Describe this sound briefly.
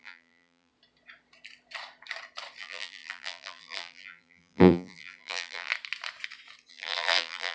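Crinkling and rustling of plastic trading-card packaging being handled and opened.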